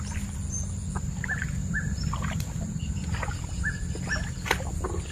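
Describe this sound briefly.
Outdoor ambience of birds calling in short, repeated paired chirps over a steady high-pitched insect drone, with occasional short sharp knocks.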